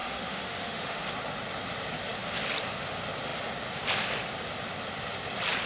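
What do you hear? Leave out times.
Steady rushing of water pouring through a river dam, with a few brief sharp sounds over it.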